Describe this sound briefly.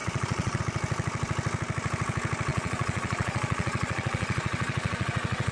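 Small single-cylinder engine of a pond-draining water pump set running steadily with an even, fast firing rhythm.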